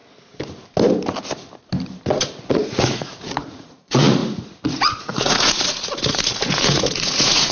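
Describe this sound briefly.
Cardboard trading-card boxes handled on a table: a few sharp knocks as boxes are picked up and set down.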